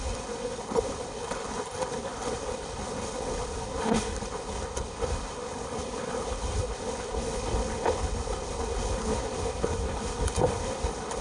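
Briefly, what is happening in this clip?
Honeybees buzzing steadily, with a few sharp knocks and clicks scattered through.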